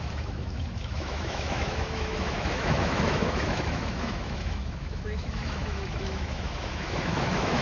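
Small waves lapping and washing against shoreline rocks, swelling about one and a half seconds in and again near the end, over a steady low rumble.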